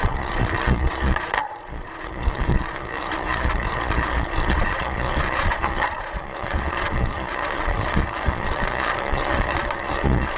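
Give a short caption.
Bicycle riding on asphalt: the knobby fat-bike tyre hums on the pavement while wind buffets the bike-mounted camera's microphone.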